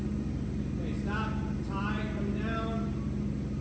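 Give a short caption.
Forklift engine idling with a steady low hum that does not change.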